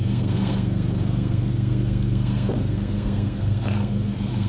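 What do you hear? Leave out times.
A steady low motor hum, with a few short clicks and scrapes as fishing line is tied onto a lure.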